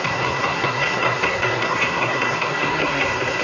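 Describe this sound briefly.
Bridgeport vertical milling machine running, with its spindle and fly cutter spinning.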